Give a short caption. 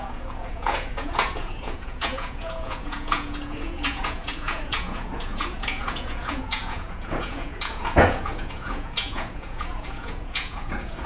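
Close-miked eating sounds of a person eating fufu and chicken in soup by hand: wet chewing and lip smacks, with many small sharp clicks.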